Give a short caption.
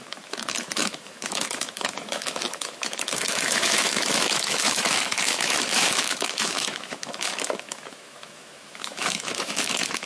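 Clear plastic bags crinkling and rustling as figure parts are handled and unwrapped, in several bursts with quieter pauses between them.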